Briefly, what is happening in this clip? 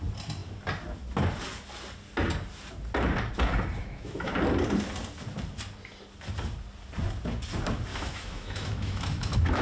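A wheeled office chair being brought over and set in place: a string of irregular knocks and clunks from its frame and castors, with some shuffling.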